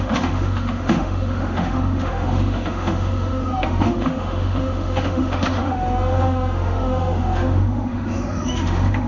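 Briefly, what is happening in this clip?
JCB 3DX Xpert backhoe loader's 49 hp JCB diesel engine running with a steady high whine, while the backhoe bucket digs soil, with scattered knocks and clanks of the bucket and stones.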